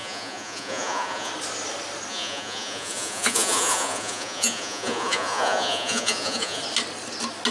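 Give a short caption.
Metal cutlery clinking and tapping against a glass jar, with scattered light handling clicks, as a silver-plated spoon is set into the salt-water electrolysis jar and clipped in place.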